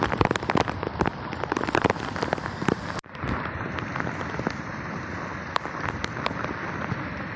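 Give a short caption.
Heavy monsoon rain pouring down, a dense crackling hiss of drops, mixed with the rush of a drain running full of floodwater.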